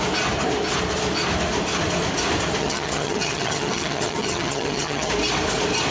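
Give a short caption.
Automatic spiral notebook hole-punching machine (APM320) running, a steady mechanical clatter of punch strokes in a fast, even rhythm over a constant machine hum.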